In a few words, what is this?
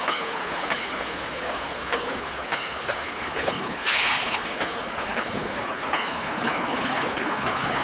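passenger train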